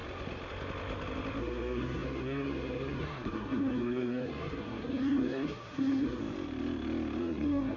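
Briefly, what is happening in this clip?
Dirt bike engine running hard, its pitch rising and falling with the throttle, and the throttle cut briefly several times.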